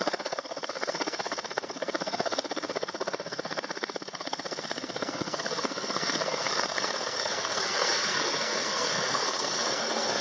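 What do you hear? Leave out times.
Helicopter running close by: a loud, steady rush of turbine and rotor noise.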